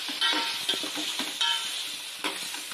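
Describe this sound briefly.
Tomatoes and potatoes sizzling as they fry in oil in a steel pot, while a steel spoon scrapes and clinks against the pot, stirring in the dry spices.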